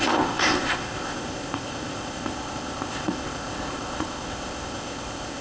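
Tennis ball impacts on racket strings and court: a quick cluster of sharp hits about half a second to a second and a quarter in, then a few fainter single knocks spread over the next few seconds.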